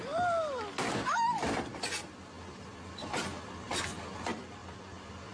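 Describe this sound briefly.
A full-size pickup truck pushing into a parked car.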